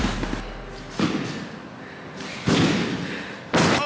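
Feet landing on a trampoline bed as a gymnast bounces: three heavy thuds a second or so apart, the last, near the end, the loudest.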